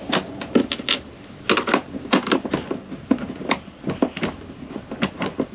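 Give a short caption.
Irregular sharp clicks and small knocks of a hand screwdriver and fingers working the screws and plastic fittings of a caravan window hinge.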